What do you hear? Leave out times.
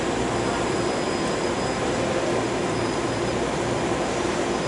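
BART train standing at the platform with its doors open, its onboard equipment giving a steady hum and rush with a few constant tones.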